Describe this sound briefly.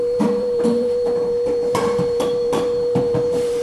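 Canister vacuum cleaner running with a steady whine.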